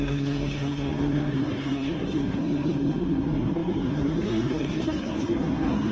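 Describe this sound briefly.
Racing car engines running on the circuit, their pitch falling and rising as cars pass and change gear.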